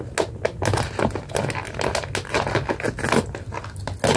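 Plastic candy pouch crinkling as it is torn open by hand: a run of small, irregular crackles, a little louder near the end.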